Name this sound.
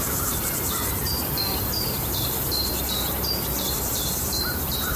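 insects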